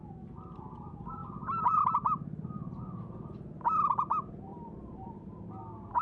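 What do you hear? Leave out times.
Zebra dove (perkutut) cooing.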